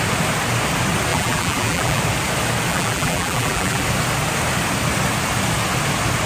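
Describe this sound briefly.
A steady, even rushing noise that stays level throughout, with a low hum underneath.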